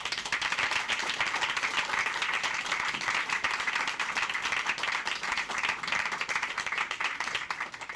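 Audience applauding steadily: a dense patter of many hands clapping.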